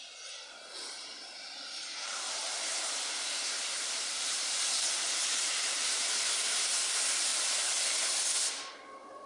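Steam locomotive letting off steam: a loud, steady hiss that builds over the first couple of seconds and cuts off suddenly near the end.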